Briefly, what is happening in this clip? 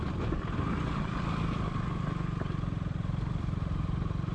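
Motorcycle engine running steadily at low speed, heard from the rider's seat, under an even rush of wind and road noise.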